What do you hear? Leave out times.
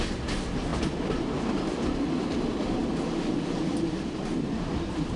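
Passenger train running along the line, heard from an open carriage window: a steady rumble with rapid clicking of the wheels over the rails.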